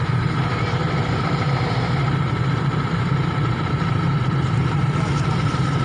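Heavy diesel engines of an excavator and a loaded dump truck running steadily, a constant low drone with a steady high whine on top.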